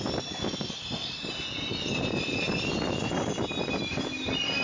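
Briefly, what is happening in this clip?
Amtrak Superliner bilevel passenger cars rolling slowly into the station, a rumble with short knocks from the wheels on the rails.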